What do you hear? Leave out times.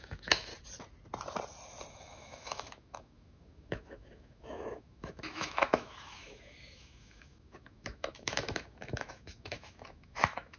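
Hand-sewing the binding of a paper booklet: paper rustling and small clicks as the pages are handled and clipped with a clothespin, and two longer rasps as the sewing thread is drawn through the paper.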